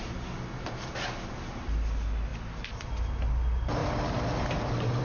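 Steady motor hum and rumble of a dough sheeter running its rollers, with the sound changing abruptly about one and a half and three and a half seconds in and dropping back near the end.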